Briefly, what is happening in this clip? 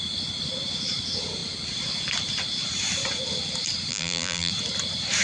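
Crickets trilling steadily at one high pitch, with a few sharp clicks and a short rustle from hands and a small knife digging in the soil.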